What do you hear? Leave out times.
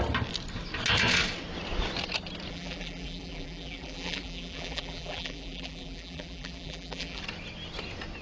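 Clicks and knocks of fishing tackle being handled on a boat deck.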